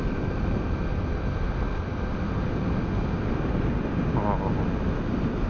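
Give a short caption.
Yamaha YB125SP's 125 cc single-cylinder four-stroke engine running at steady cruising speed, mixed with heavy wind rushing over the camera microphone.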